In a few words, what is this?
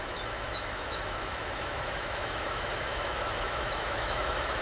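bird, train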